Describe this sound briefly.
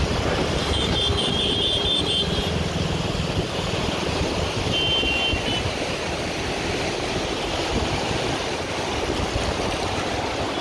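Steady rushing noise of road traffic and wind, with the floodwater beneath, broken by short vehicle horn toots several times.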